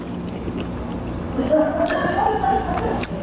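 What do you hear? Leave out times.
A man eating a mouthful of grilled fish.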